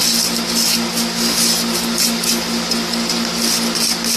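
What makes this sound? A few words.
stirring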